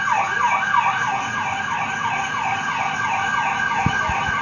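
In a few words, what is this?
siren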